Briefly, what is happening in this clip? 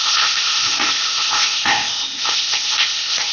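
Drumstick leaves and onions sizzling in a nonstick kadai as a wooden spatula stirs them, with scrapes and taps against the pan.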